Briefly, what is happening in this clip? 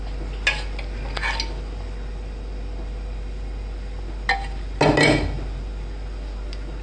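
Steel spoon clinking against stainless steel dishes: a few light taps.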